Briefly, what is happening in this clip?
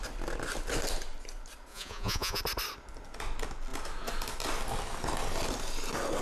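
Packing tape on a cardboard box being scratched at, slit and peeled open: a run of small scratching, crackling and tearing sounds.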